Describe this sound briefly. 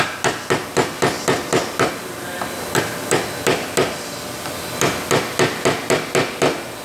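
Hammer pounding a steel dust cap to drive a new bearing seal down into a Pottinger Terra Disk bearing housing.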